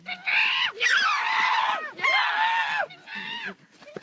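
Teenage boys' voices shouting and shrieking in high, drawn-out yells, several at once, in a string of bursts; the longest runs through the second second.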